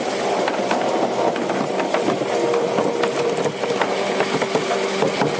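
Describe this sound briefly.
Brush washing and peeling machine running with a steady motor hum and the rush of its rotating brush rollers.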